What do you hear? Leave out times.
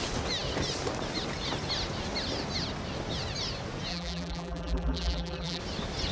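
A colony of swallows calling around their mud nests: many short, falling chirps in quick succession.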